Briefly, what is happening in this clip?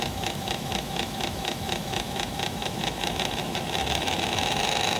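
Radio-controlled 8x4 tipper truck running.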